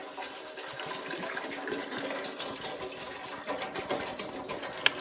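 Water pouring from a plastic water bottle into a stainless steel pot, a steady splashing fill, with a couple of sharp clicks in the second half.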